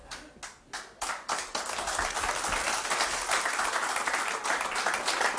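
Studio audience applauding: a few scattered claps that build within the first couple of seconds into full, steady applause.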